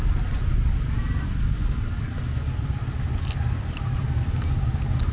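Steady low rumble of a CC 201 diesel-electric locomotive running as it pulls a passenger train away from the station in the distance, with wind buffeting the microphone.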